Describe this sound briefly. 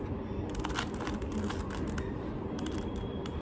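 Plastic clicks and clacks of a 3x3 Rubik's cube as its layers are turned by hand, coming irregularly.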